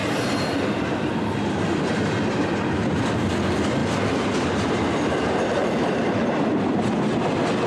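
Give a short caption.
Double-stack intermodal container train rolling past: a steady loud rumble and rattle of steel wheels on the rails.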